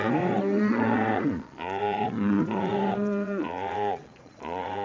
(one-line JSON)
{"title": "Arivaca Desert (Arizona) - Cows’ choir around a pound in the desert", "date": "2021-08-16 12:00:00", "description": "Cattle is drinking and swimming while it’s hot in the desert of Arizona, in the area of Arivaca.\nRecorded by a Sound Devices MixPre6\nWith a ORTF Schoeps Setup CCM4 x 2 in a windscreen by Cinela\nSound Ref: AZ210816T001\nRecorded on 16th of August 2021\nGPS: 31.661166, -111.165792", "latitude": "31.66", "longitude": "-111.17", "altitude": "1120", "timezone": "America/Phoenix"}